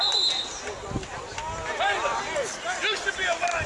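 Football players and coaches shouting on the sideline during a play, with a short referee's whistle blast near the start and a sharp crack a little before the end.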